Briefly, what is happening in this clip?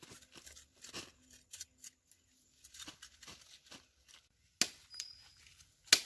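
Hands working a freshly pulled cassava plant in loose soil: crumbling earth and rustling, tearing roots.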